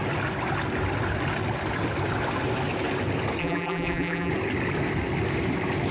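Steady rushing of wind buffeting the microphone outdoors, heaviest in the low rumble, with a faint steady hum underneath.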